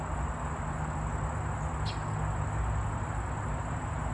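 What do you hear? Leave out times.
Outdoor background noise: a steady low rumble under a continuous thin high whine.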